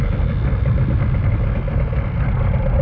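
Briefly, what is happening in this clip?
Small outboard motor running steadily as the boat trolls, with the rush of water against the hull.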